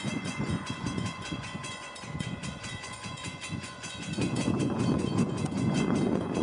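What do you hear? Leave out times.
Norfolk Southern freight train of empty auto-rack cars rolling through a grade crossing.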